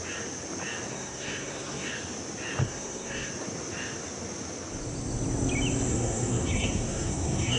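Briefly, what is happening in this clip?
Steady high-pitched insect drone with bird calls over it. A run of evenly repeated notes comes first.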